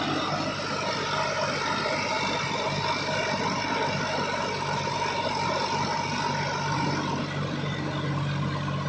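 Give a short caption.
Swaraj 963 FE 4WD tractor's three-cylinder diesel engine running steadily, the tractor stuck with its tyres dug into loose sand.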